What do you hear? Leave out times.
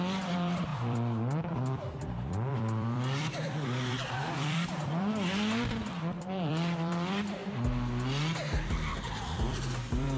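Toyota Starlet KP60 drift car with a 20-valve turbo engine drifting, its engine revving up and down again and again while the rear tyres squeal and smoke.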